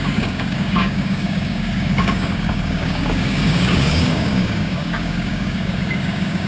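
Off-road vehicle engine running steadily at low revs, with a few faint clicks and knocks over it.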